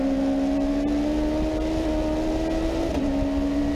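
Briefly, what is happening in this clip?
Legends race car's Yamaha motorcycle engine, heard from inside the cockpit, running hard at high revs under racing load; its note rises and falls through the corners with several sudden steps in pitch from gear changes.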